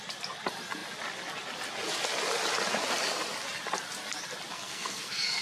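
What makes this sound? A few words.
animal calls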